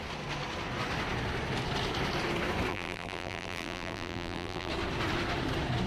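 Maruti cars' engines running hard as they circle the wooden wall of a well-of-death pit, with a steady rumble and fine rattling from the tyres on the wooden planks.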